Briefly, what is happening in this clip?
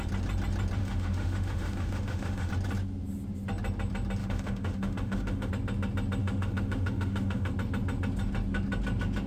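Excavator-mounted hydraulic breaker hammering rock, heard from inside the operator's cab: a rapid, steady rattle of blows over the excavator's diesel engine running under load.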